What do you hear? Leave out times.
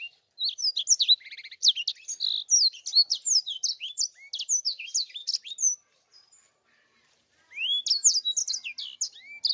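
Sanger (white-rumped seedeater) singing in full voice: long, rapid, rolling phrases of high chirps and trills.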